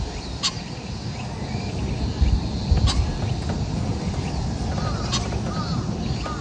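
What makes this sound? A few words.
bird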